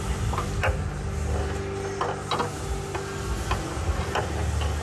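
Wrench working the downstream oxygen sensor on a car's exhaust: a handful of sharp, irregular metal clicks over a steady low hum.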